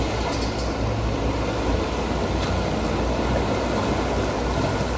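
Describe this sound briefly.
Suzuki Jimny JB74's 1.5-litre four-cylinder engine running steadily while the vehicle drives, with a low hum and constant tyre and road noise.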